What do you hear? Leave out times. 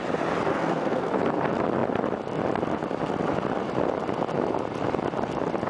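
Steady wind rush buffeting the microphone of a camera fixed on a bicycle's stem during a fast downhill ride.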